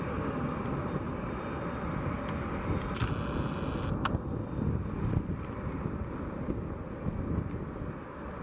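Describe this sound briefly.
Boeing 767-300 jet engines heard from outside as the airliner rolls out along a snowy runway after landing: a steady rumble with a few faint clicks.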